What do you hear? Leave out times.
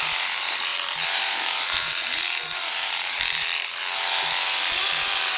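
Corded electric sheep shears running steadily, the cutter buzzing as it works through a sheep's fleece, with a few short dips in loudness.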